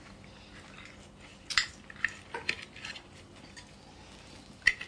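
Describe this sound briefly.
Knife and fork clinking and tapping against a dinner plate in scattered sharp strokes.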